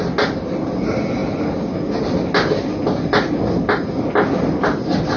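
Chalk writing on a chalkboard: a run of short, light chalk strokes and taps, irregularly spaced, as a short phrase is written out.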